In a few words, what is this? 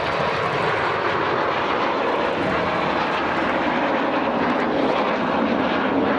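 jet aircraft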